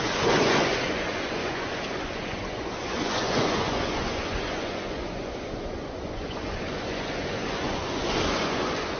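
Small waves breaking and washing up a sandy beach, surging about three times, with wind on the microphone.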